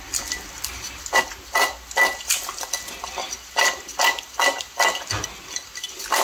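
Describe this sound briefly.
Raw sweet potato cubes tumbling and knocking against a ceramic baking dish as it is shaken and tossed by hand to coat them in oil.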